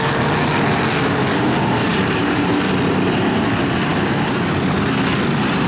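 Engines of several demolition-race pickup trucks running together in a loud, steady drone, their pitch rising and falling a little as the drivers work the throttle.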